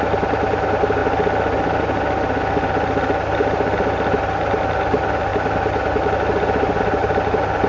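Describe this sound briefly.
8mm cine projector running, a steady mechanical whirr and hum with a fine, rapid clatter from the film transport.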